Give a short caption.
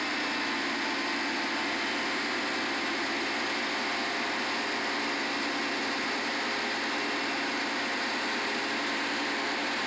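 1997 Nissan 240SX's stock 2.4-litre inline-four engine running steadily, not revving, on a chassis dyno, under a steady rushing hiss.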